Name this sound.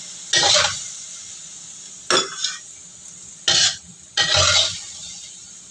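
wok spatula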